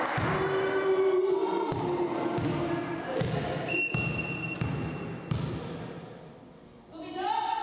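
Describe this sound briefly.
Indoor volleyball rally in a reverberant sports hall: repeated sharp slaps of the ball being served, passed and hit, with players shouting calls to each other between the hits.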